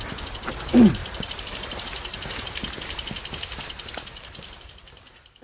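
Mountain bike's rear freehub ticking rapidly and evenly as the bike is wheeled along, under a steady rustle of rolling tyres. About half a second in comes a short, loud sound falling in pitch, and everything fades out near the end.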